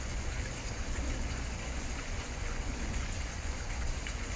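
Steady, even hiss with faint scattered ticks and a low rumble underneath, like rain.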